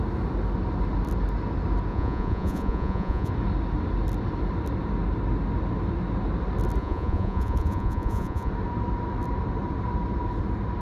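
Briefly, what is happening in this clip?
Steady road and tyre noise of a car travelling at freeway speed, heard inside the cabin, with a steady high tone over it.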